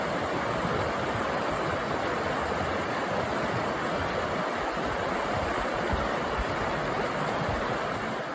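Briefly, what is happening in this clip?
Shallow, clear mountain stream flowing over rocks.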